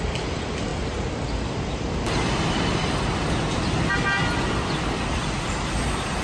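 Steady low rumble of city street traffic, with a short car-horn toot about three and a half seconds in.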